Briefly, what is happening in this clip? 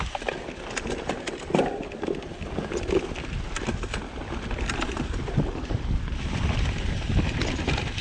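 Mountain bike riding over a rough trail.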